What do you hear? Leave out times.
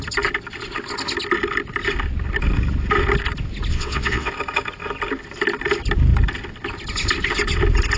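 Common redpolls flocking at a wooden platform feeder of sunflower seed, with frequent clicks and knocks of birds landing and pecking and wings fluttering close to the microphone, over gusting wind rumble on the mic.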